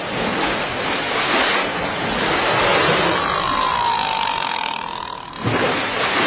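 Steady rushing surf and water. A single whistling tone glides down slightly and levels off from about three and a half to five and a half seconds in, then a sudden splash comes about five and a half seconds in.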